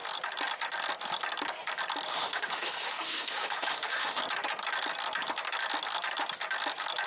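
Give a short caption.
Economy 4 HP hit-and-miss gas engine and its chain-and-sprocket drive running, with a fast, steady mechanical clatter.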